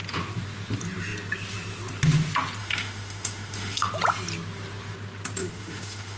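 Weak potassium permanganate solution being scooped from a steel pot with a small glass and poured into the water trays of a foam incubator: liquid dripping and trickling, with small clicks and one sharp knock a little over two seconds in. A steady low hum runs underneath.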